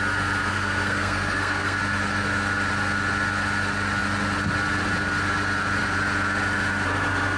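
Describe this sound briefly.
Firewood processor running steadily.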